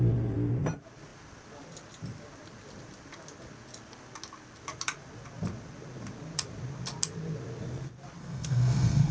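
Light, irregular clicks and taps of small metal engine parts and hand tools during hands-on assembly of a Yamaha Mio scooter engine.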